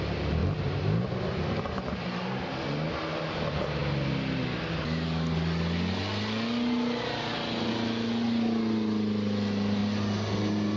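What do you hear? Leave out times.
Extreme off-road vehicles, modified 4x4s and a tube-frame buggy, revving their engines hard, the pitch rising and falling again and again.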